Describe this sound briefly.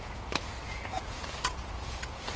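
Wet woodland ambience.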